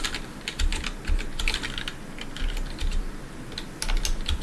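Computer keyboard being typed on: keystrokes clicking in short, irregular runs.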